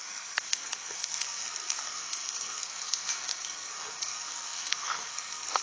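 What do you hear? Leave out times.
Iguana meat sizzling on a charcoal grill, with sharp crackles and pops scattered through it. The sizzle grows steadily louder.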